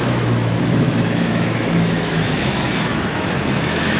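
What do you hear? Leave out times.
Road traffic on a town street.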